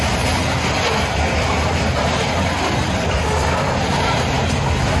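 Freight train of covered hopper cars rolling past: a steady rumble of steel wheels on the rails.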